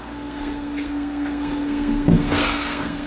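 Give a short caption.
Steady hum from running computer equipment.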